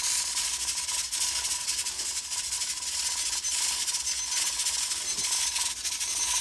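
Stovetop pressure cooker at full pressure: steam hissing steadily from the vent under its weighted regulator, which rattles lightly, with a thin steady whistle.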